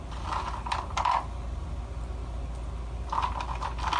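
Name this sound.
utensil clicks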